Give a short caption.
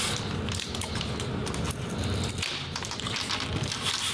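Laptop screen bezel being pulled by hand off the LCD panel, its adhesive letting go: a dense, irregular run of crackles and clicks.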